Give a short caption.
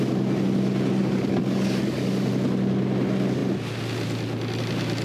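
A fishing boat's engine runs steadily under way, a constant low hum over wind on the microphone and the wash of the sea.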